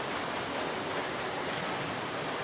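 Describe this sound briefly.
Heavy rain pouring down steadily, a dense even hiss of rain falling on the ground.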